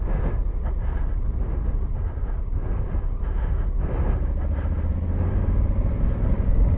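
Honda Africa Twin's twin-cylinder engine running at low, steady revs while riding a dirt track, with a few brief knocks from the bumpy ground.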